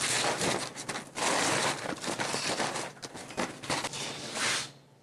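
Paper towels rustling and crinkling as marinated chicken pieces are wrapped and pressed dry on a plate, in a run of scratchy bursts that stops about four and a half seconds in.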